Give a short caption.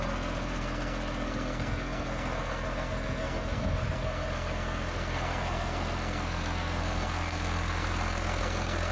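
New Holland T7030 tractor's six-cylinder diesel engine idling steadily.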